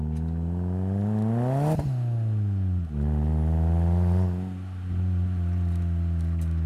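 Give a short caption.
Mitsubishi Colt CZT's turbocharged 1.5-litre four-cylinder, heard at the exhaust, pulling up through the revs several times, each time falling away again.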